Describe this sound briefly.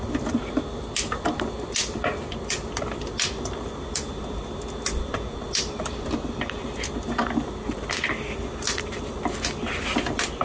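Scattered light clicks and taps.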